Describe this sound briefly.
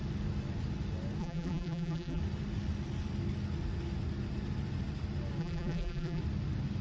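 Cabin noise of a Boeing 787-10 taxiing: a steady low rumble and hum from the engines at idle, heard through the fuselage, with a faint steady whine above it.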